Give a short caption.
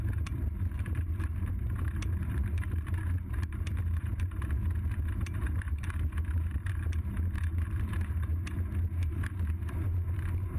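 Loud, steady low rumble of wind and road vibration on a seat-post-mounted GoPro Hero 2 camera on a moving bicycle, with scattered faint ticks.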